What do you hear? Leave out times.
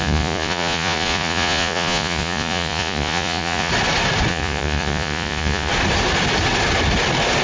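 A train running at speed, heard from on board. Wheel-on-rail noise makes a steady, loud rush with rail clatter through it.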